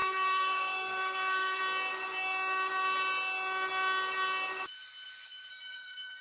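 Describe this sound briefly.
The 2.2 kW spindle of a Woodpecker DP1212 CNC router runs at high speed while a fine engraving bit cuts brass, giving a steady, high-pitched whine made of several tones.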